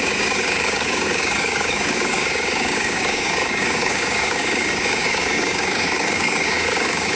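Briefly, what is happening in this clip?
Truck-mounted borewell rig drilling with compressed air: a steady, loud percussive hammering over the drone of the rig's engine and compressor. Water and rock cuttings are being blown up and out of the borehole.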